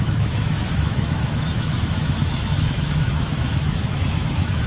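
Steady low rumble with a fainter hiss above it, unchanging throughout.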